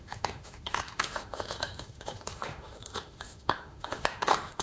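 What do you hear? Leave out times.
Clear glitter slime being squeezed out of its plastic containers and kneaded by hand: an uneven run of small wet clicks and pops.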